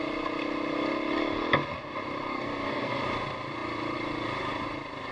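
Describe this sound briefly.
Single-cylinder four-stroke engine of a GasGas 700 dual-sport motorcycle running on a dirt trail, its note rising and falling with the throttle.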